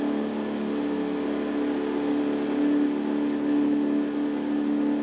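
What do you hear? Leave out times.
Outboard motor driving a boat at a steady speed, a constant hum whose pitch and level hold even.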